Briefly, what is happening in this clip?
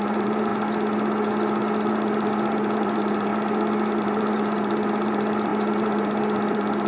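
Old 8mm film projector running steadily as the film spools through: a constant mechanical hum with a steady tone.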